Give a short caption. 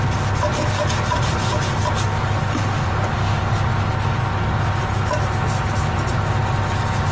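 Beeswax polish being rubbed by hand into the rough stone surface of a large Tropaeum bowerbanki ammonite fossil: soft, continual rubbing with a few small clicks, over a steady low hum from a running extractor fan.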